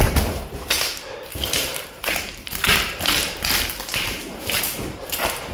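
Footsteps on loose stone rubble and grit, irregular steps about two a second.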